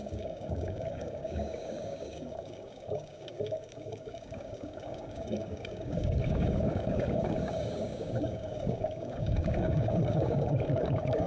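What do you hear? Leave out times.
Scuba diver's exhaled breath bubbling out of the regulator, heard underwater through the camera housing.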